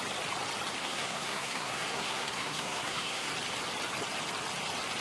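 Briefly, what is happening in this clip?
Waterfall: a steady, unbroken rush of water, hissy rather than deep, with no change over the whole stretch.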